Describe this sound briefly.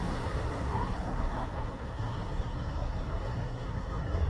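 Range Rover Sport driving along soft beach sand, heard from a camera mounted on the outside of the body: a steady rushing noise of the moving vehicle, wind and tyres.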